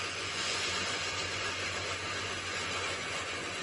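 Steam iron giving off a steady, continuous hiss of steam from its soleplate as the steam button is pressed. The tank holds a 50-50 mix of water and white vinegar, and the steam is descaling the iron, blowing limescale gunk out of the soleplate holes.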